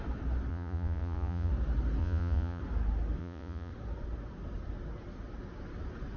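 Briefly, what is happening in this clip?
Street traffic: motor vehicles passing on a city road.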